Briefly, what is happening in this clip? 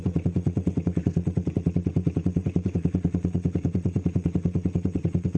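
Suzuki Raider 150's single-cylinder four-stroke engine running steadily at idle through an aftermarket OPBR exhaust.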